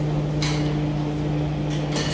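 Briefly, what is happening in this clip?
Puppies play-wrestling on a tile floor, with a few light clicks and taps over a steady low mechanical hum.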